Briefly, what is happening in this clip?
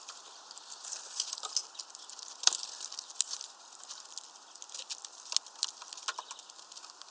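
Small finches pecking and cracking sunflower seeds in a feeder tray.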